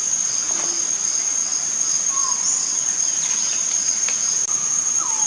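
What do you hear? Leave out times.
Steady, high-pitched insect chorus.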